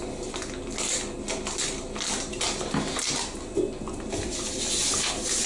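Crinkling and rustling of a washing machine cleaner's plastic packaging being handled, with scattered small clicks and taps, over a faint steady hum.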